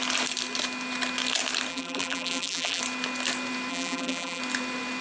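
Hand-handled foil hockey-card pack and cards: the wrapper crinkles and the cards are flipped through, a quick crackling rustle that thins out after about three and a half seconds. A low steady hum runs underneath.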